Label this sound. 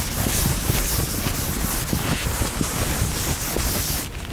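chalkboard eraser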